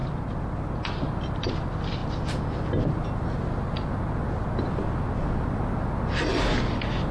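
Small tools and tubing pieces being handled on a wooden workbench: a few light clicks and taps, then a short scrape about six seconds in, over a steady low hum.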